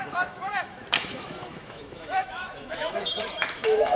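A single sharp crack about a second in: a field hockey stick striking the ball on an artificial-turf pitch. Players' shouts come before and after it.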